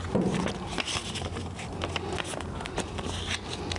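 Small paper slips being unfolded and folded by hand: light, irregular rustling and crackling of paper, over a steady low hum.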